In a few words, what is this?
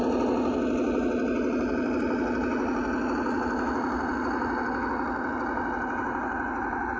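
rc truck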